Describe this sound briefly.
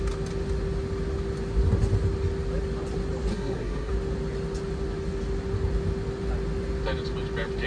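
Airbus A319 cabin noise while taxiing.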